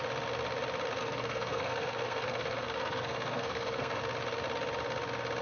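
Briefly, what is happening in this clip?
Film projector running: a steady mechanical whirring with a thin steady tone through it, and no voices.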